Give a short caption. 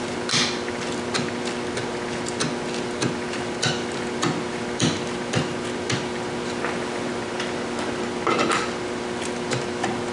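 Sparse, irregular light metallic clicks and ticks of steel drill bits against a cast-iron piston ring and piston as the ring is worked out of its groove, two of them sharper than the rest, over a faint steady hum.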